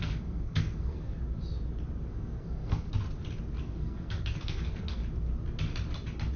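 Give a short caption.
Typing on a computer keyboard: short bursts of quick key clicks with brief pauses between them, over a low steady hum.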